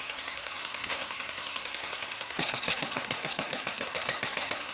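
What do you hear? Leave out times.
Small engine of a hydraulic power unit running with a steady rapid beat, over the hiss of a gas torch heating a rail joint for welding.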